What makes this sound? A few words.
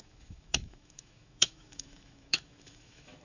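stone knocking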